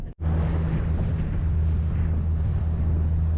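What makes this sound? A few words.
outboard motor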